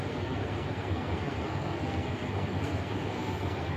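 Steady low hum and hiss of background noise, with no distinct events.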